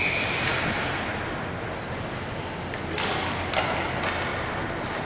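Ice hockey rink noise: a short steady whistle tone that cuts off in the first half-second, then a steady arena din with two sharp thuds about three seconds in, like a puck or players hitting the boards.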